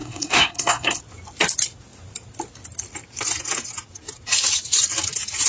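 Small packed items and plastic baggies being pushed into a glass jar by hand: scattered light clicks and taps against the glass, then a couple of seconds of steady plastic crinkling near the end.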